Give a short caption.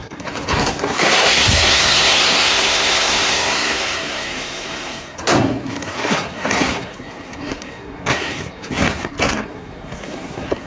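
Polished sake rice pouring out of a hopper in a rush.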